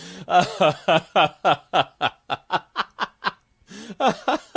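A person laughing in a quick run of 'ha' pulses, about four a second, growing fainter, then after a short pause a second burst of laughter starts near the end.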